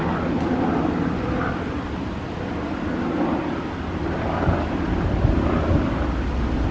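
Bell 206L-4 LongRanger IV helicopter flying low and close: steady noise of its two-bladed main rotor and single turboshaft engine, swelling a little in the middle.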